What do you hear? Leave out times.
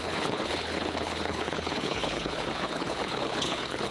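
Rain pattering densely with a wood fire crackling.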